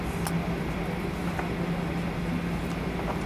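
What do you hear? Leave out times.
Boeing 737 airliner cabin noise on the ground just after landing: a steady rushing hum with a constant low drone from the engines and the rolling aircraft, and a few faint clicks.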